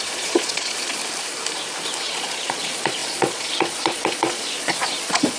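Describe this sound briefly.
Chopped greens frying in a hot pan, a steady sizzle full of sharp crackles and spoon clicks as they are stirred.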